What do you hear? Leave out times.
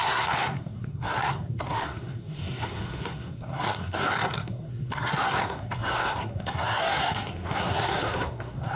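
Electric drive motors of a Revolt RC stunt car whining in repeated short bursts as it is driven, stopping and starting, its wheels rolling over stone paving.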